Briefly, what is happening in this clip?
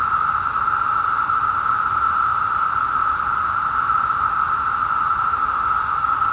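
Chorus of Brood X periodical cicadas: a loud, steady drone that never breaks.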